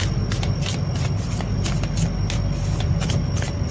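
Tarot deck being shuffled by hand: a steady run of light card clicks, about five a second.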